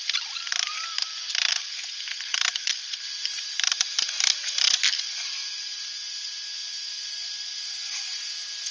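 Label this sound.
screwdriver prying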